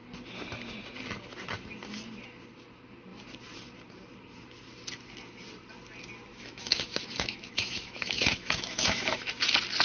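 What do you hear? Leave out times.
Plastic wrapping and paper packaging rustling and crinkling as the contents of a mailing box are handled.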